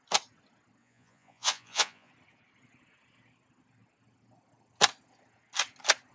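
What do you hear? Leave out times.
Nerf N Series Strikeback foam dart blaster firing four shots, each a sharp snap. Between shots come quick pairs of clicks as the blaster is primed.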